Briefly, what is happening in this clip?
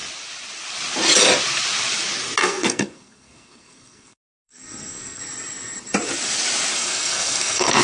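Chopped spinach sizzling in a steel pot as it wilts on the stove, a steady hiss as it gives up its water.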